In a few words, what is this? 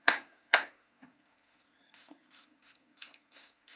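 blacksmith hammer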